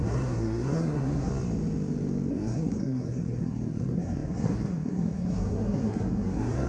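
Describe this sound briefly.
Dirt bike engine running under way, its pitch repeatedly rising and falling as the throttle is rolled on and off.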